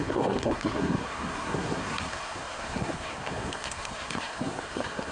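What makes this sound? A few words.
knocking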